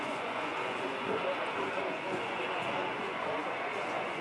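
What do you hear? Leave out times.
Crowd babble: many people talking at once in a large hall, a steady din of overlapping voices with no single speaker standing out.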